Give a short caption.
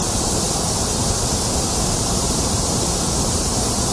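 Steady white noise: an even, unchanging hiss with no drops or other events.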